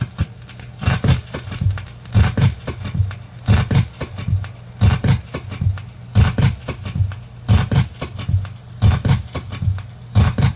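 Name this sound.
thumping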